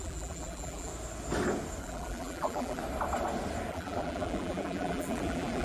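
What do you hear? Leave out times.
Loaded freight train, hauled by an electric locomotive, approaching and passing close by. It grows steadily louder as the locomotive comes past.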